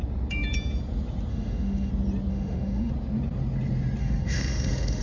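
Car engine idling, heard from inside the cabin: a steady low rumble with a hum that drops in pitch about three seconds in. There is a short high chirp about half a second in, and a brief rustle near the end.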